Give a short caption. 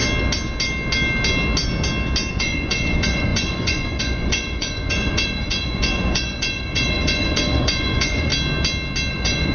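Railroad grade-crossing bell ringing steadily in rapid, evenly spaced strikes, each leaving a ringing tone, with a low rumble beneath.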